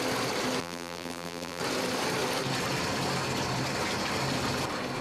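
Water gushing steadily from a tap into a bathtub. It starts abruptly and gets a little quieter near the end.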